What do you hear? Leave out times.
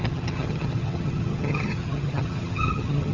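A cat purring steadily.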